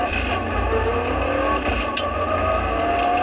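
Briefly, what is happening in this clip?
Mitsubishi Lancer Evo rally car's turbocharged four-cylinder engine heard from inside the cabin, a loud steady low drone.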